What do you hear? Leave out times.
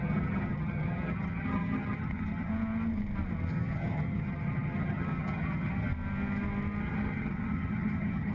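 Opel Astra GSi's engine heard from inside the cabin, driven hard: its pitch climbs repeatedly and drops back between pulls, over a steady rushing noise.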